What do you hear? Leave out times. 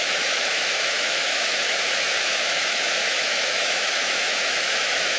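A river in spate rushing: turbulent floodwater making a steady, even rush of noise.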